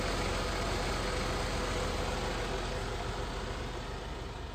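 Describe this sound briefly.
Massey Ferguson 1135 tractor's six-cylinder diesel engine idling steadily.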